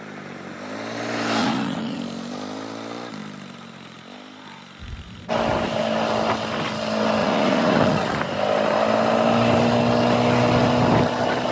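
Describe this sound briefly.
Kymco MXU 300 quad's single-cylinder four-stroke engine.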